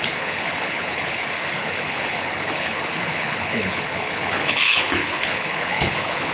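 Handling noise: a short burst of rustling and scraping about five seconds in as a hand moves the desk lamp beside the camera, followed by a few small clicks, over a steady background hiss.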